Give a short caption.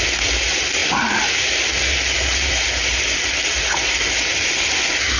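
Cream sauce with pieces of food sizzling in a frying pan over a small wood fire: a steady, even hiss.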